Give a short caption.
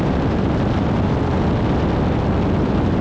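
Christen Eagle biplane's engine and propeller heard from inside the cockpit in flight: a steady, even drone mixed with airflow noise, with no change in power.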